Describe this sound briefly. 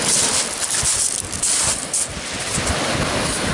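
Wind buffeting the microphone over surf washing onto a shingle beach: a steady rush with low rumbling gusts.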